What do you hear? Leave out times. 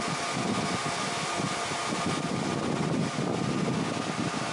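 Cooling fans of rack-mounted network equipment, including a router, running with a steady rushing whoosh and a few faint steady whining tones.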